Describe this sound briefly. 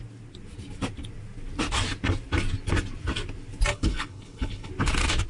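Chef's knife cutting raw chicken breast into pieces on a wooden cutting board: the blade knocks and scrapes against the board in irregular strokes.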